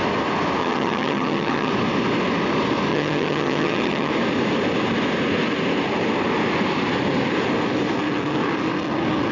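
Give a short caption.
Panavia Tornado jets' twin RB199 turbofan engines running at high power on the runway: loud, steady jet noise with a steady high whine.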